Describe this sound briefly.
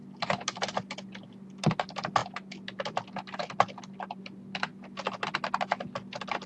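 Typing on a computer keyboard: quick runs of key clicks in bursts, with a couple of short pauses, over a faint steady hum.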